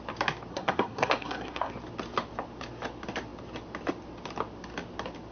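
Foil Mylar freeze-dried food pouch crinkling and crackling in quick, irregular clicks as it is squeezed and shaken to empty the last of the rehydrated steak stir fry onto a plate.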